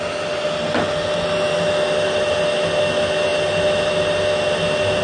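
Anycubic Kobra 3 3D printer running its vibration compensation (resonance detection) test: a steady machine hum made of several held tones, with one sharp click about half a second in. The highest tone drops out near the end.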